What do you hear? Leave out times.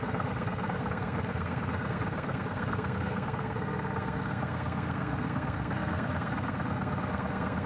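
Ford Crown Victoria's 4.6-litre two-valve V8 running at a steady fast idle just after a cold start, through long-tube headers and high-flow cats with the electric exhaust cutout closed.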